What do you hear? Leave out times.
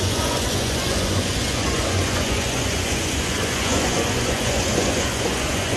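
Steady background noise of a large exhibition hall: an even low rumble with hiss above it.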